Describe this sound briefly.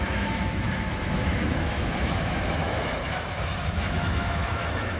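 Boeing 777-300ER's twin GE90 turbofan engines at takeoff thrust during the takeoff roll.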